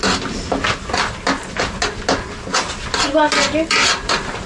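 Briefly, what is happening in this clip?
A utensil stirring and scraping in a metal pot, with quick, irregular clinks and scrapes.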